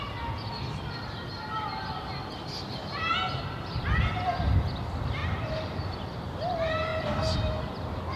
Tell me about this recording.
Recorded from the rooftop corner on a (finally) sunny hot day in Berlin. Sony PCM-100, wide angle